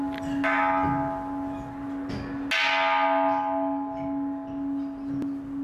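Hanging bronze temple bell struck with a mallet: two strikes about two seconds apart, each a bright clang that fades into a long low hum that wavers slowly in loudness.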